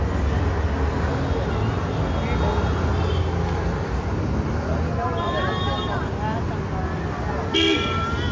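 Street traffic with a steady low rumble of engines and several short vehicle horn toots, the loudest a little after seven and a half seconds in; background voices.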